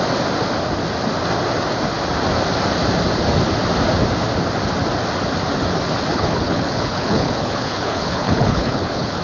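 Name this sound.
wind and waves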